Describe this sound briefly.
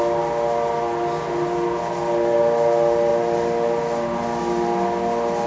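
Elevator machinery running as the car travels up one floor.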